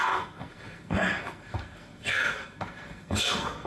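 A man breathing hard through a fast bodyweight exercise, with a forceful exhale or gasp about once a second, four in all. Soft low thumps come between the breaths.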